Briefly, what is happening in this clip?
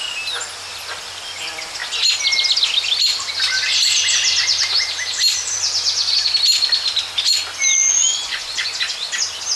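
Several birds singing and calling.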